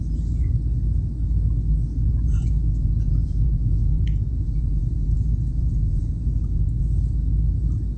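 Steady low rumble of a jet airliner in flight, engine and airflow noise heard inside the passenger cabin.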